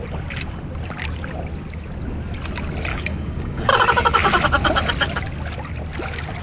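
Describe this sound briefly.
A faint, steady wash of sea water and wind around a small pedal boat.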